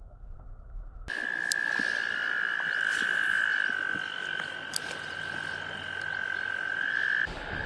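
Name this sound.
frog chorus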